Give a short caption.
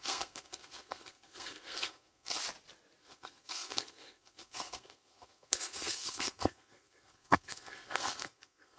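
Footsteps rustling and crunching through dry grass and dead leaves, in uneven bursts, with a couple of sharp clicks.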